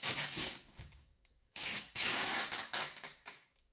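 A cardboard box shuffled and turned on a wooden table, then packing tape pulled off its roll in one long, noisy pull of nearly two seconds.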